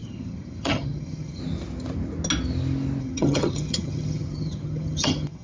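A steel ring spanner clinks against the cast-iron manifold of a Volvo Penta MD7B marine diesel as its bolts are undone and the part is worked loose. There are about five sharp metal clinks, two of them close together in the middle, over a faint low hum.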